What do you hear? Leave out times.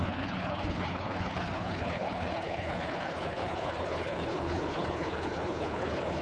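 Two UH-60J Black Hawk rescue helicopters flying past in formation: a steady drone of rotor blades and turbine engines.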